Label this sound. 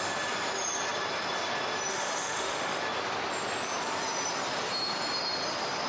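train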